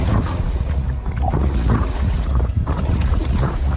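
Wind buffeting the microphone over choppy water slapping and splashing against the nose of an inflatable paddle board, with irregular splashes as the paddle is stroked through the water.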